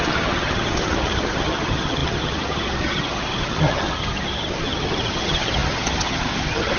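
Insects singing steadily: one high, even whine with a rapid pulsing trill below it, over a faint outdoor hiss.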